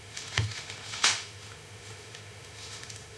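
Two short knocks over a steady low hum of room and tape noise: a dull thump just under half a second in, then a sharper click about half a second later.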